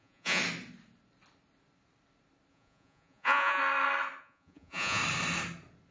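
A man's voice performing a sound poem of isolated letter sounds, not words: a short breathy burst about half a second in, then after a pause two loud held sounds near the end, the first with a clear pitch, the second harsher and noisier.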